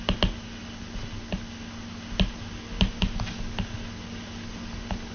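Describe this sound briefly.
Stylus tip clicking and tapping on a tablet's glass screen during handwriting, in irregular clusters of sharp ticks, over a faint steady low hum.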